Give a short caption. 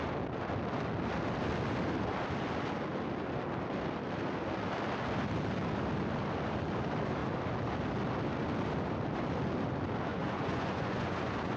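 Loud, steady wind rush buffeting the microphone on a moving motorcycle at road speed, masking the engine and tyre noise beneath it.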